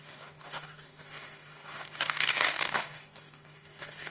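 Packaging rustling and crinkling as a wrist brace is pulled out of its box and handled, loudest a little past halfway through.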